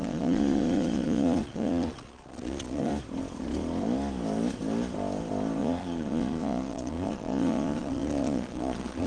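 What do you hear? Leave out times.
Enduro dirt bike engine revving up and down continually under throttle on a steep off-road slope, heard from the rider's helmet camera.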